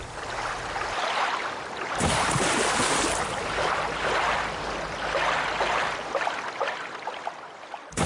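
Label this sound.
water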